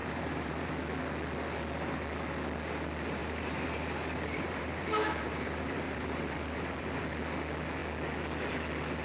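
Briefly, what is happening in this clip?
Diesel locomotive engine idling steadily, a loud even rumble with a low hum.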